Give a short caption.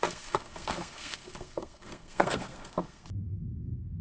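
Rope and a cardboard box being handled: scratchy rustling with a string of sharp clicks and knocks.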